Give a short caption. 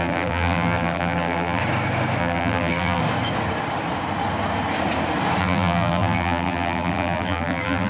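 T-72M4 CZ tank's V12 diesel engine running under load as the tank drives off and turns, its steel tracks rattling over concrete.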